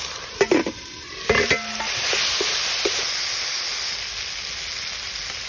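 Ivy gourd sizzling in a hot metal kadai with water just added. A wooden spatula stirs and knocks against the pan, loudest about a half and one and a half seconds in, with a few lighter clicks after.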